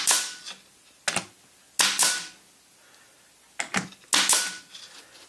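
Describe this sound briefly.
Tacwise pneumatic brad nailer firing brads one after another along a glued pallet-wood strip.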